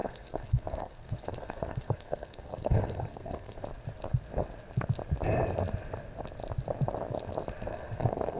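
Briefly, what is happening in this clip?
Muffled underwater sound through a waterproof camera: water gurgling and crackling.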